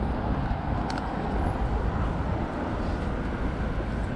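Steady city street noise: the low rumble of road traffic running past, with a brief click about half a second in.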